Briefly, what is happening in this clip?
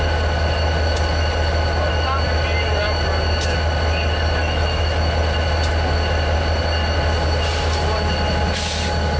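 Diesel-electric freight locomotives idling while the train stands waiting, a steady low rumble with a constant thin whine above it.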